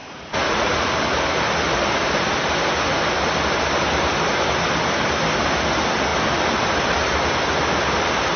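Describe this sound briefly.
Steady rush of the Shakuran river's cascades and waterfall, a dense even roar of falling water.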